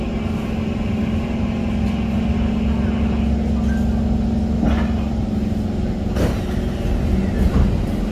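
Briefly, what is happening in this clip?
Cabin sound of a Kawasaki C151 MRT train slowing into a station.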